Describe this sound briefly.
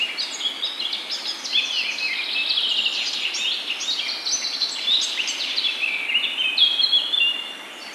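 Hot oil sizzling and crackling steadily around peyaju, lentil-and-onion fritters, deep-frying in a pan.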